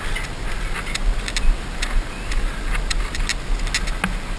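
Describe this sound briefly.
Bicycle rattling over a rough cross-country trail.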